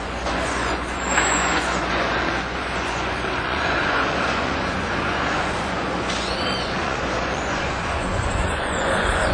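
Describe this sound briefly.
Outdoor urban ambience.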